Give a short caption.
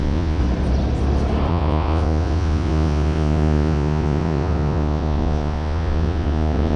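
Motorcycle engine running under way while being ridden.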